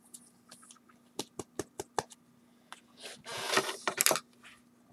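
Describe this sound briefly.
Trading cards being handled on a desk: soft scattered clicks and scrapes of card stock.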